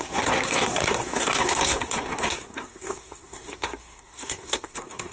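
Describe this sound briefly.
Workbench handling sounds.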